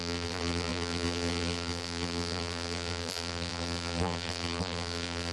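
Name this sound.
frying oil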